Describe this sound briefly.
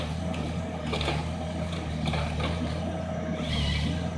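Timberjack wheeled harvester's diesel engine running steadily with a steady whine, while repeated knocks and cracks come from the crane and harvester head working the timber.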